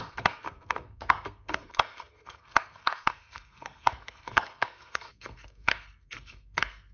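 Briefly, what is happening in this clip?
Paper origami pop-it bubbles being pressed in quick succession, giving a run of irregular crisp paper clicks and crinkles.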